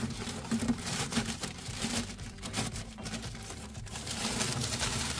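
Clear plastic bag crinkling and rustling, with some cardboard box handling, as a new metal pellet-grill burn pot is pulled out of its packaging.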